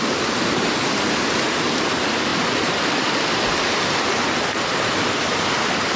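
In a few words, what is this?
stream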